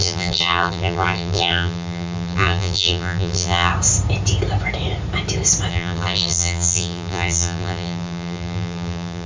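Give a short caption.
Soft, close whispering of someone reading aloud, in short phrases with pauses, the s sounds crisp and hissing.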